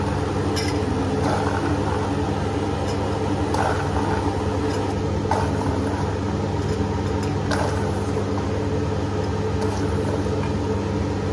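A steady mechanical hum with a few light clicks and taps as green peas are scooped from a steel bowl and dropped into an aluminium pressure cooker.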